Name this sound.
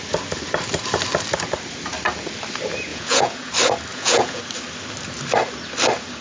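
knife chopping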